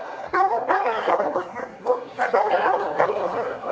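Several shelter dogs barking together in their kennel cages, their barks overlapping in a continuous clamour.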